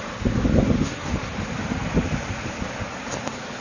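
Low rumbling noise on the phone's microphone, strongest from about half a second to a second in, then weaker and uneven.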